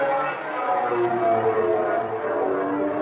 Sound effects > Other mechanisms, engines, machines
Ominous air raid siren created using VSTs and effects: a long note of a few brass and wind instruments made in Mixcraft and then heavily edited with effects in Goldwave and Audacity
air, horror, ominous, raid, siren